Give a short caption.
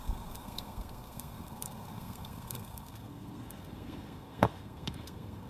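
Campfire crackling under grilling steaks: a low hiss with scattered faint pops.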